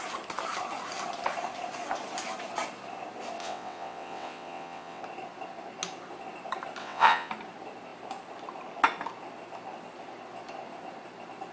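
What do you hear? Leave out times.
Metal spoon stirring foamy, sugared Cuban coffee in a small stainless-steel pot.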